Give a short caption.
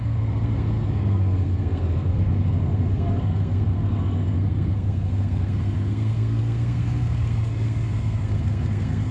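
Off-road vehicle's engine running under way, steady in pitch with small rises and dips as the throttle changes.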